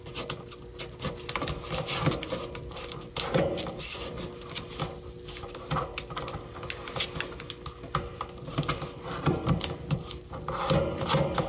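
Sheet of origami paper being folded and creased by hand on a tabletop: light rustling and crinkling, with crisp clicks as fingers press the folds flat. The sharpest clicks come about three and a half seconds in and again near the end.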